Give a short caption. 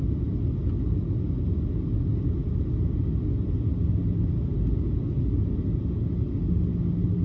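Steady low rumble of a Boeing 737-700 in flight, heard inside the passenger cabin near the front: airflow and CFM56-7 engine noise.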